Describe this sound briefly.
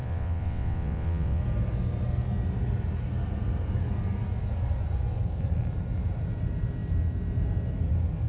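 Steady low rumble of a moving vehicle heard from inside its cabin.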